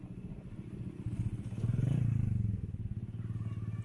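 Small motorcycle engine running steadily as the bike rides along, growing louder about two seconds in.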